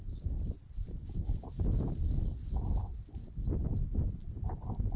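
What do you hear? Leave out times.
A wolverine scratching and digging into snow in a rapid, rough series of scrapes and strikes, at a spot where an elk head lies buried deep beneath.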